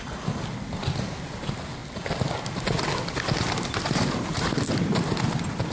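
Hoofbeats of a ridden Oldenburg horse trotting on the sand footing of an indoor arena, a steady run of dull thuds that grows louder about a third of the way in as the horse passes close.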